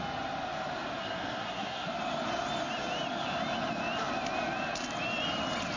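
Steady roar of a large stadium crowd during a football play, with a few high wavering whistles over it in the second half.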